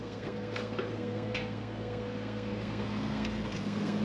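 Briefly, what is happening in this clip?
Tracked excavator's diesel engine running steadily while its bucket tears into an old wooden house frame.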